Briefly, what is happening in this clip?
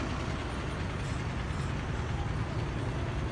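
Busy street traffic, mostly motorbikes and cars passing steadily.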